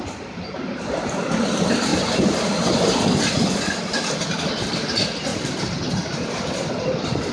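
Freight train of double-deck car-carrier wagons rolling past, its wheels rumbling and clicking over the rail joints; the sound swells about half a second in and then holds steady.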